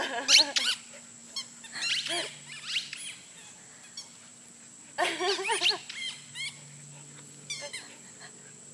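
Dogs yipping and whining in play, in three short bursts of high, bending cries, with a few fainter ones near the end.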